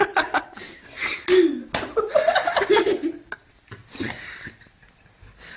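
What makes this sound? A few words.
slap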